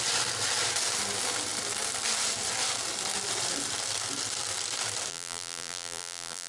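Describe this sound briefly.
Shredded chicken and ketchup sizzling in a nonstick frying pan while a silicone spatula stirs and scrapes through it in frequent, uneven strokes over a steady frying hiss.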